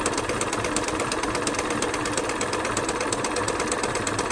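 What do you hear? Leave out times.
Bernina 1230 (badged Riccar RCM 1230) sewing machine stitching through fabric: a rapid, even needle clatter over the motor.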